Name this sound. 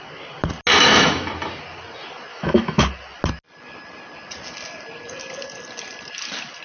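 frying oil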